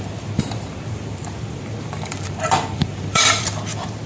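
Metal mesh ladle knocking against a stainless steel wire draining basket and pot rim as boiled noodles are lifted out to drain: a few light clinks and one sharp metallic clank a little after three seconds in.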